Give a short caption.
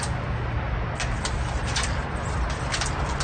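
Irregular sharp clicks and snips of a hand cutting tool working on a jackfruit branch, girdling it for air layering, over a low steady background rumble.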